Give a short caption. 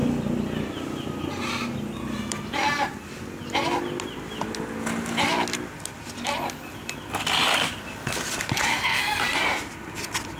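Two puppies play-fighting, with scattered short yips, squeals and scuffles.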